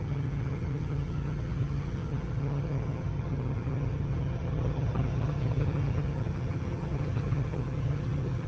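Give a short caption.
Ride-on miniature railway locomotive running along the track.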